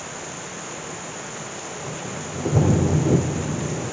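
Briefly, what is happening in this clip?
Heavy rain pouring down steadily.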